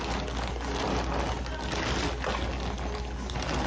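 Plastic takeout bag crinkling and rustling as it is handled and opened, with an irregular run of small crackles.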